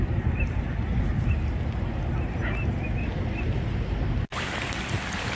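Low wind rumble on the microphone at the waterside, with about half a dozen faint short bird calls. About two-thirds of the way through, the sound cuts abruptly to a different, hissier outdoor ambience.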